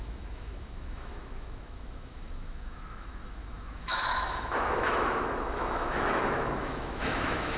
Weymouth, UK - inside St Catherines chapel
Walking around with a dog on a lead inside St Catherines chapel. The recorder was placed on a ledge in the Eastern window, microphones facing inwards, horizontally. Tascam DR05X and editing done in Audacity.